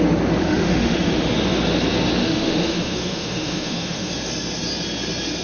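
Power saw cutting wood, a loud steady noise.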